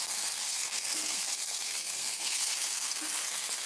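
Spice-coated ivy gourd slices deep-frying in hot oil in a wok: a steady, loud sizzle with a few faint crackles.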